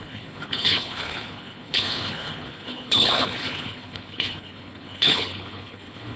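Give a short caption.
Metal spatula scraping and clanking against a wok while vegetables are stirred in hot liquid.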